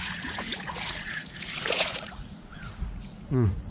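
A short vocal sound from a person, falling in pitch, near the end, over a steady background hiss with a brief burst of noise about two seconds in.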